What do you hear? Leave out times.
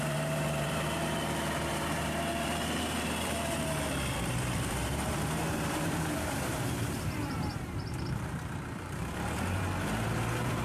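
Kubota tractor's diesel engine running steadily while driving a rear rotary tiller through wet paddy mud.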